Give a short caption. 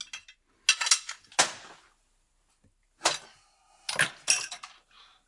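Small metal parts of a Ford model 94 carburetor clinking and clicking against each other and the workbench as they are handled and fitted during reassembly. Irregular light clinks, some in quick clusters.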